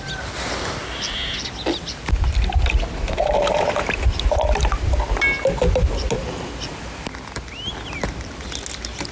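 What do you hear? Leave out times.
Wild olives and their brine tipped from a plastic jar into a plastic tub.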